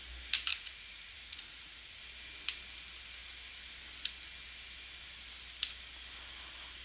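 Scattered keystrokes on a computer keyboard as a word in a text field is deleted and retyped. There is a single sharp tap about half a second in, a short run of taps about two and a half seconds in and a few more later, over a faint steady low hum.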